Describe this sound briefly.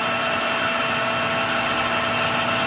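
Metal lathe running at a steady speed, a constant hum with a steady whine, while a 60-degree threading tool cuts a 1/2-28 thread on a steel rifle barrel's muzzle.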